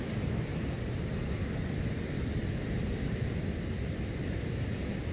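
Steady low rumble of wind buffeting the microphone, with no distinct events.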